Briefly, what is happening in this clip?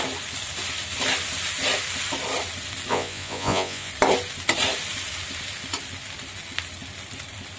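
Basmati fried rice with vegetables sizzling in a hot metal kadai while a flat metal spatula stirs and tosses it, scraping and clacking against the pan in quick strokes.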